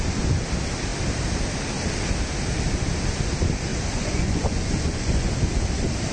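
Steady rush of a fast mountain river running white over rocks, with wind buffeting the microphone.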